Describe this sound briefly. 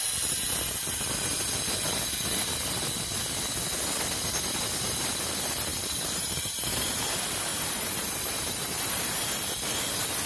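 Angle grinder with a diamond disc cutting a groove into stone, a loud grinding hiss.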